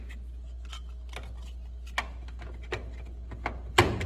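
Clear plastic oil drip tray being fitted onto a range hood's blower housing: a string of sharp clicks and knocks of plastic against metal, the loudest near the end.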